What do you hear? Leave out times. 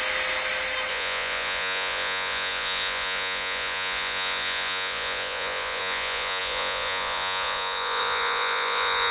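Handheld rotary tool (Dremel-type) running with a steady high whine as its cutting bit grinds into a helmet's foam speaker pocket.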